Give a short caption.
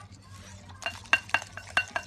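Silicone-coated wire whisk beating eggs and powdered sugar in a glass bowl: irregular clicks and taps against the glass.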